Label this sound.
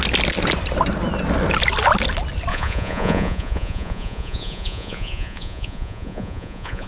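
wading water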